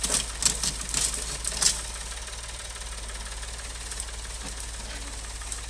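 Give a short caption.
Tractor engine idling low with a few clanks.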